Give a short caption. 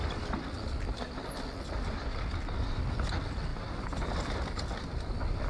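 Mountain bike riding over a dirt trail, picked up by a bike- or body-mounted action camera: heavy wind rumble on the microphone, tyre noise and constant clicking and rattling from the bike.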